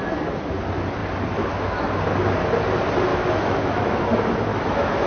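Echoing indoor swimming-pool ambience: a steady rush of water and splashing, with faint voices in the hall.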